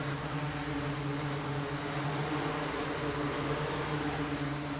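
MikroKopter quadcopter motors and propellers hovering, a steady buzz made of several tones. The craft is flying on untuned default settings and is unstable, oscillating and yawing while its controller tries to compensate.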